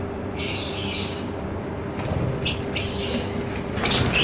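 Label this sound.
lovebird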